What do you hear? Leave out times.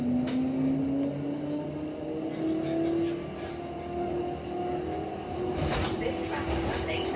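A West Midlands Metro CAF Urbos tram pulling away from a stop, heard from inside.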